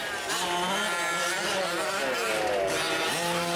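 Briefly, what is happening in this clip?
Several 1/5-scale gas RC trucks racing, their small two-stroke engines revving up and down constantly. Their overlapping pitches rise and fall as they accelerate and back off through the turns.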